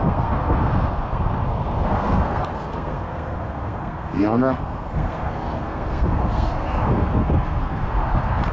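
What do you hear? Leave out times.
Wind rumbling steadily on the microphone over open water.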